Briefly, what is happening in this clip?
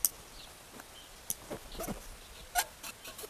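A backpack being packed by hand: fabric and stuff sacks rustling.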